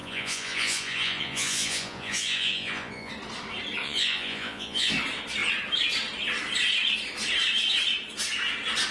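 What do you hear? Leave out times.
Several young budgerigars chattering without a break, a busy mix of quick warbling chirps and sharp clicks.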